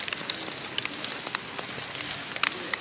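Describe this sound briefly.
Rain falling, with raindrops striking a nearby surface as irregular light ticks over a steady hiss.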